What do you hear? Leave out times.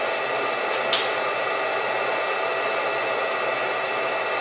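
Handheld fiber laser marking machine running while it marks a metal plate: a steady whir with several faint steady tones.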